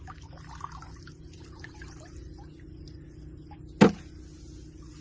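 Shallow ditch water trickling and dripping as hands work in it, with small splashes, and one sharp loud knock about four seconds in.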